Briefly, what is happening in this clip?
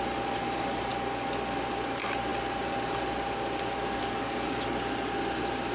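Small, light clicks and taps of a laptop hard-drive flex cable and its connectors being handled and pressed into place, scattered and faint.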